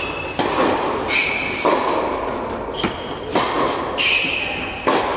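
Tennis rally: balls struck by rackets and bouncing on the court, a sharp pop every second or so, echoing around an indoor tennis hall, with short high squeaks between the hits.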